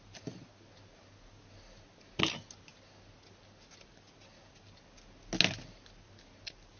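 Scissors snipping through a thin wooden skewer: two sharp cracks about three seconds apart, with a few lighter clicks of handling in between.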